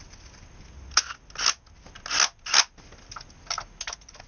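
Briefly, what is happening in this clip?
Socket ratchet clicking in several bursts of quick clicks as bolts on an engine block are turned, with sharp metallic clinks of tools between the bursts.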